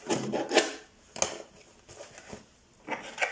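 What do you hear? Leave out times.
Small tools and a hand pump clicking and knocking against each other inside a small fabric puncture-repair bag as it is handled, with the bag's fabric rustling.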